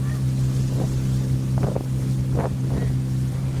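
Outboard motor of a small wooden river boat running at a steady hum, with several short splashes about every second as water is bailed out of the bottom of the boat.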